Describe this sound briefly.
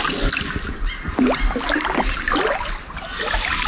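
Water splashing and sloshing at the side of a kayak in short, irregular splashes as a hooked Australian bass jumps and thrashes at the surface.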